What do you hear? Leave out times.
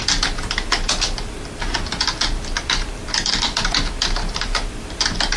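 Computer keyboard typing.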